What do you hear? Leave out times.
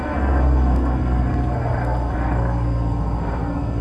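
A few sharp metal clicks as a spoked bicycle wheel and its parts are handled.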